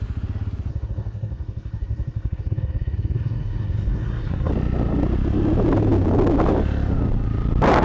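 Motorcycle engine running at low revs with a fast, even firing pulse, then pulling away and gathering speed. Wind rushing over the microphone grows louder from about halfway through.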